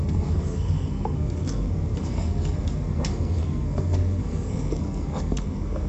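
Raw chicken pieces going into a plastic bowl of curd marinade, with soft wet squelches and scattered light clicks, over a steady low hum.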